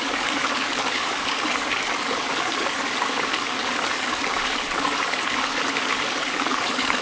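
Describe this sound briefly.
Water rushing steadily over a low concrete weir, a continuous cascade noise.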